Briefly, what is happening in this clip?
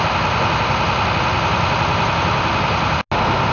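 Steady drone of idling vehicle engines, heavy like a truck's.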